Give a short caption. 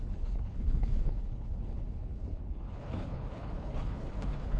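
A car being driven, heard from inside the cabin: a steady low rumble of engine and road noise.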